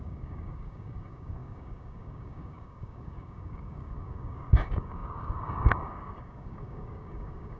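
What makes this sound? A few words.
wind noise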